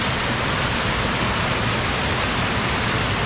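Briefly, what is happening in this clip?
Rushing water of a mountain waterfall or cascade, a steady, dense roar.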